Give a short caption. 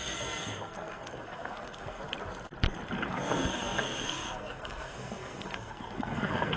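Scuba diver breathing through a regulator, heard underwater: long bubbling exhalations alternate with short hissing inhalations, four breaths in all.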